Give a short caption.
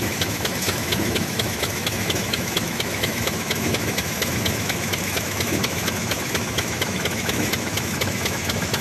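Field Marshal mini tractor's small diesel engine running steadily under load with a fast, even beat.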